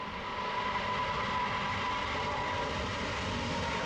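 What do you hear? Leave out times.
Twin turbofan engines of an Airbus A330-900neo at takeoff thrust during the takeoff roll, with a steady whine over the noise.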